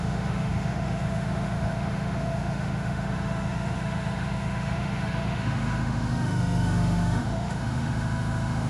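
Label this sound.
engine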